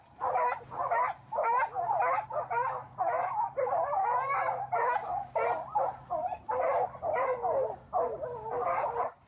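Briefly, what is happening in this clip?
A pack of beagles in full cry, giving tongue on the line of a rabbit.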